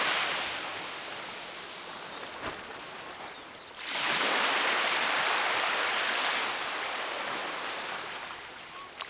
Sound effects > Human sounds and actions
MALLORCA BEACH 07
Recorded on a small beach on the south of the Island. Some waves and some sounds of the water hitting against rocks. People can be heard sometimes down the beach. Recorded with a Zoom H6 and compressed slightly
mallorca, beach, waves